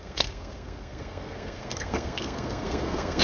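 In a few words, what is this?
water rinsing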